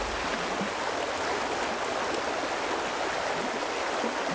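Clear, shallow stream running over a stony riffle: a steady rush of water.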